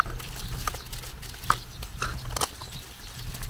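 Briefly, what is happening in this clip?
Scattered small clicks and taps of screws and a screwdriver on the metal gearbox cover of a VW Beetle wiper motor as the cover screws are fitted, over a low steady hum.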